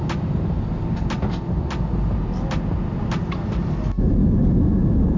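Steady low rumble of a vehicle in motion, with scattered sharp clicks. It cuts abruptly to a louder rumble about four seconds in.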